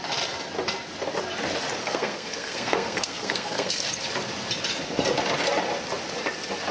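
Broken concrete rubble crunching, grinding and clattering as the steel attachment of a Hybrid Cosmo 2000 secondary crusher excavator pushes and presses into the pile, with many small knocks of chunks tumbling against each other.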